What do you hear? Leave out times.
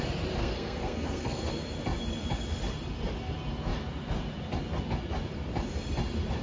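Class 390 Pendolino electric train running slowly along the platform: a steady low rumble with wheels clicking over the rails, and short high-pitched wheel squeals coming and going several times.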